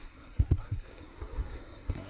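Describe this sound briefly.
Kawasaki KX450F's single-cylinder four-stroke engine revving hard and dropping back again and again as the bike is ridden over a motocross track, with frequent low thuds from wind and bumps on the helmet-mounted microphone.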